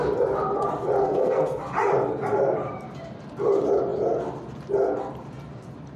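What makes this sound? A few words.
dog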